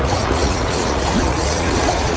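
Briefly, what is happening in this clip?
Shallow river running over a rocky riffle: a steady rush of flowing water.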